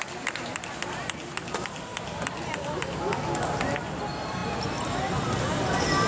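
Badminton hall ambience between rallies: general chatter with a quick, irregular run of sharp clicks and knocks, several a second, that thins out after about four seconds.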